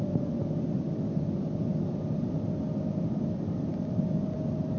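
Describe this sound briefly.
Cabin noise of the Shanghai Maglev magnetic-levitation train under way.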